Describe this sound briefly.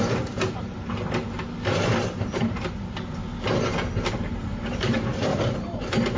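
Hydraulic excavator's diesel engine running.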